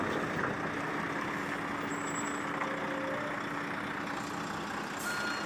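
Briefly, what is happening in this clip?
Volvo FMX 440 tractor unit's six-cylinder diesel running under heavy load as it creeps forward with a 110-ton lowbed trailer.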